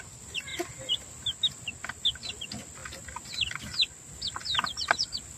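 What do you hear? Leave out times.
Half-grown chicks peeping: many short, high-pitched chirps, faint and irregular, from several birds at once.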